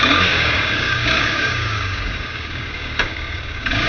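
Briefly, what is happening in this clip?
Quad bike engine running low and gentle while still cold.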